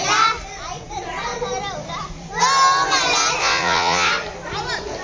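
A group of girls shouting and calling out over one another during an outdoor playground game. The calls are loudest at the start and again about halfway through, with a quieter stretch of chatter between.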